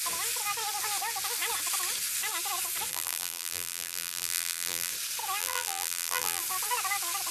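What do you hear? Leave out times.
Sliced Korean zucchini, onion and green onion sizzling as they are stir-fried over high heat in a nonstick wok, driving off moisture, with a silicone spatula stirring and scraping through them.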